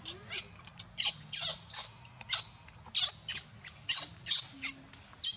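Baby macaque screeching in a rapid string of short, high-pitched squeals, about two a second: distress cries as an adult grabs it and picks it up.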